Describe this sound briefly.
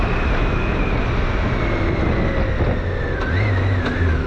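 BMW K1600 GTL's inline six-cylinder engine running under way, heard from the rider's seat over wind and road noise.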